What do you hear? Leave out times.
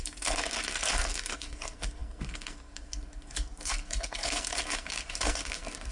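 2014 Panini Prizm football cards being handled and sorted: cards sliding, flicking and tapping against a stack in an irregular string of short rustles and clicks, with crinkling of the foil pack wrapper.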